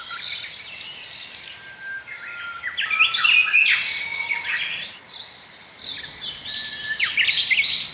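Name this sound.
bird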